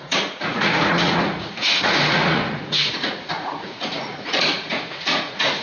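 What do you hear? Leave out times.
Steel shelving panels and shelves being handled and fitted: sheet metal scraping and sliding, with repeated clattering knocks.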